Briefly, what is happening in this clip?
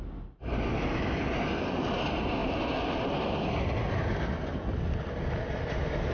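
Cat 930M wheel loader's diesel engine running under load while it pushes snow with a Metal Pless pusher, its pitch wavering.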